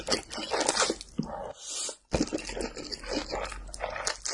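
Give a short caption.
Close-miked crunching and chewing of a mouthful of dry, crispy ramen-noodle snack (Ppushu Ppushu barbecue flavour).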